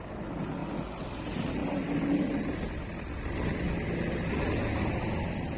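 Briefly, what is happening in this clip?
JCB backhoe loader's diesel engine running and revving as it works its loader bucket.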